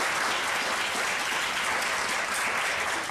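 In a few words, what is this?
applause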